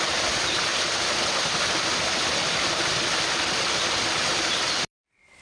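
Small woodland waterfall, a few metres high, pouring steadily over rocks into a stream: an even rush of water that cuts off abruptly about four and a half seconds in.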